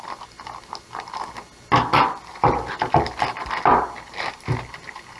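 Thin clear plastic toy bag crinkling and rustling as it is handled and pulled open by hand. It is faint at first, then comes as a run of irregular crackles from about two seconds in.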